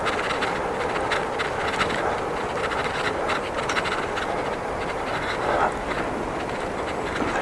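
Bicycle being ridden: a steady rushing noise of tyres and air, with many small, irregular clicks and rattles from the bike.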